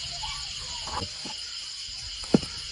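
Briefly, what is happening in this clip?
A cleaver chopping long beans and cherry tomatoes on a thick wooden chopping block.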